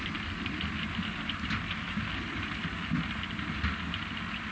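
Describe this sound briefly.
ROPA Maus 5 sugar beet cleaning loader at work: its engine running steadily under a continuous rattling clatter of beets tumbling through the pickup and cleaning rollers and up the conveyor into a truck, with now and then a louder knock.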